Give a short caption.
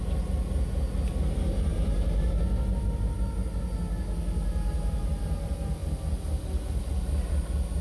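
EMD SW8 diesel switcher's eight-cylinder 567 two-stroke engine running with a steady low throb as it pulls a 4-8-4 steam locomotive.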